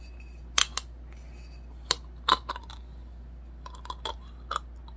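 Screw cap of a green glass bottle being opened with the teeth: a string of irregular sharp clicks and cracks as the teeth grip and twist the cap.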